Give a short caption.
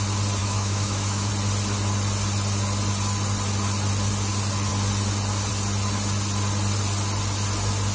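Front-loading washing machine running mid-cycle with water in the drum: a steady low hum with an even hiss over it.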